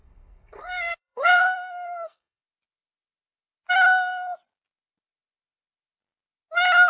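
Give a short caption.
Cat meowing.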